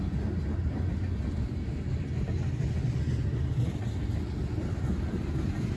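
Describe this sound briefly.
Union Pacific coal train's hopper cars rolling past at slow speed: a steady, continuous rumble with the clickety-clack of wheels over the rail joints.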